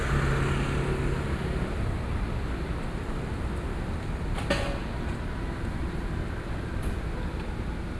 台北市中山區中央里 - In the Street
Walking through the Street, Environmental sounds, Motorcycle sound, Traffic Sound, Binaural recordings, Zoom H4n+ Soundman OKM II
Taipei City, Taiwan, 6 February 2014, 17:36